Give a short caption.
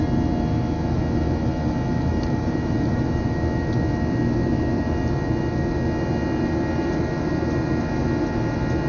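Cabin noise inside a Boeing 737-800 in its climb after takeoff: a steady rumble of the CFM56-7B engines and rushing air, with several steady whining tones over it.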